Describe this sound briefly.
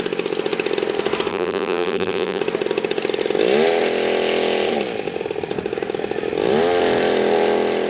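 Piston engines of radio-controlled scale model aircraft running in flight, a steady buzzing drone.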